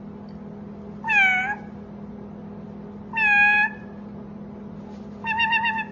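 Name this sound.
parrot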